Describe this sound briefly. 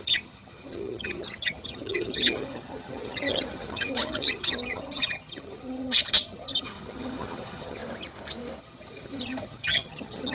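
A pair of budgerigars chattering: a steady run of short sharp chirps and clicks over low wavering cooing.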